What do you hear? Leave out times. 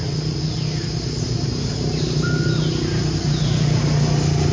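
A motor engine running steadily, growing gradually louder, with faint high chirps that fall in pitch now and then above it.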